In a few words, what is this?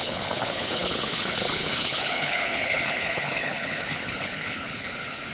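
motor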